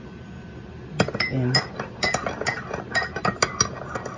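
Metal teaspoon stirring in a china teacup and clinking against its sides, a quick run of clinks about four a second starting about two seconds in.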